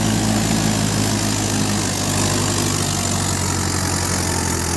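Mahindra 585 DI tractor's diesel engine running steadily.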